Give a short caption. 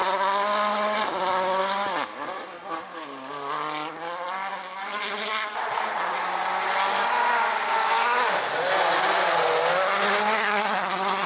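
World Rally Car turbocharged four-cylinder engines driven flat out as cars pass one after another on a gravel stage, the pitch climbing and dropping repeatedly with gear changes and lifts.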